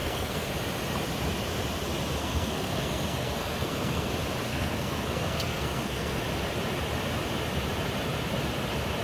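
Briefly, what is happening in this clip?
Loud, steady rush of water from a waterfall, with no other sound standing out.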